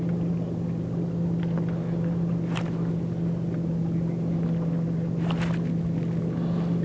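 Electric bow-mounted trolling motor humming steadily as it moves the bass boat slowly, with a few faint clicks from rod or reel handling.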